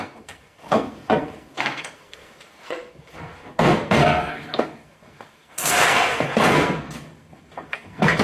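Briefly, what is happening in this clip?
A plastic car door card being pulled off its door: trim clips pop free among a run of sharp clicks and knocks.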